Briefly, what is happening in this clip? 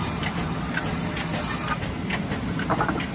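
Old diesel oil engine driving a wood-cutting band saw through a long flat belt: steady mechanical running with irregular clicks and knocks, and a brighter hiss now and then as the blade cuts through a log.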